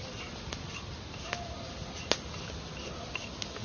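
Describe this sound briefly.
Kitchen knife cutting thin strips off a raw carrot held in the hand: a few short, crisp cuts at irregular intervals.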